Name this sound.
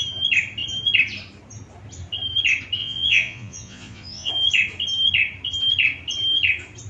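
prenjak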